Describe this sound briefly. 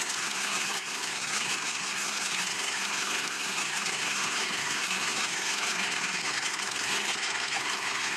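Case 930 tractor's engine running steadily under PTO load, driving a Massey Ferguson 41 sickle mower. The mower's reciprocating knife clatters steadily as the cutter bar cuts grass.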